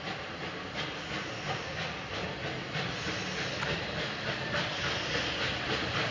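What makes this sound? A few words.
steam locomotive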